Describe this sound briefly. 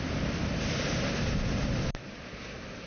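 Atlantic surf crashing and surging among lava rocks, with wind buffeting the microphone as a low rumble.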